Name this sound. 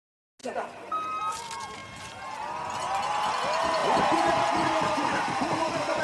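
crowd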